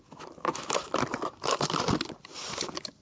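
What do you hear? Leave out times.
Plastic blister pack being torn open and pulled off its cardboard backing card.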